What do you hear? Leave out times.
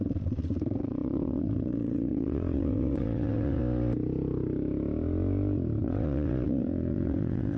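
Dirt bike engine heard on board while riding a trail, revving up and down with the throttle so its pitch repeatedly rises and falls. A few sharp knocks cut through it.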